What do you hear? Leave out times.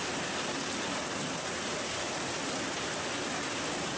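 Heavy rain pouring down in a steady, dense hiss.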